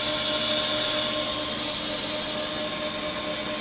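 Steady electrical hum with a few fixed tones under an even hiss; no distinct events.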